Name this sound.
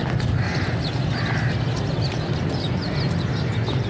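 animal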